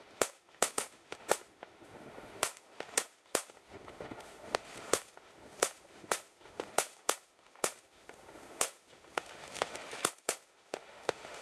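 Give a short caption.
Firecrackers going off all around: dozens of sharp bangs at irregular intervals, some close and loud, others distant, over a constant background of crackling and far-off bangs.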